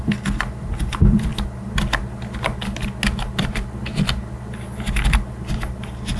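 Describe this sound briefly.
Keys of a backlit computer keyboard being pressed by fingertips in slow, irregular typing.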